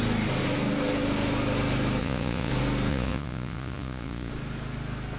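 Lawn mower engine running steadily. It drops abruptly in level about three and a half seconds in and carries on more quietly.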